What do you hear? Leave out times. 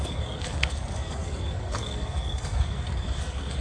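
Insects chirring.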